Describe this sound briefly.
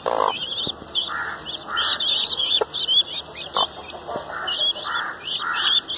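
Guinea fowl keets peeping: a dense, continuous run of short, high chirps, with occasional sharp clicks.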